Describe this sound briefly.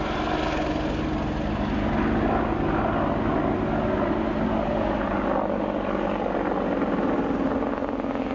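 AH-64 Apache attack helicopter flying a display, its rotor and engines making a continuous pitched drone.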